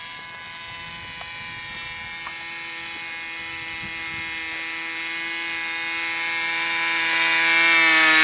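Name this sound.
model engine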